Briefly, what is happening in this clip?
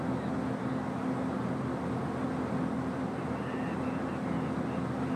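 Steady loud running noise from underneath a stopped locomotive: a constant low hum with a broad hiss over it.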